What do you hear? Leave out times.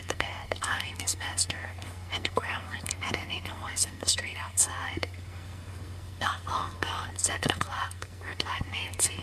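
A person whispering, reading the story aloud in soft phrases with short pauses, over a steady low hum.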